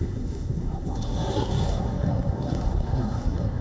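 Steady low rumble of outdoor field-recording ambience, with a brief faint hiss in the middle.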